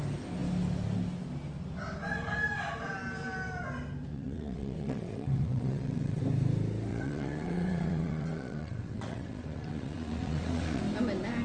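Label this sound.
rooster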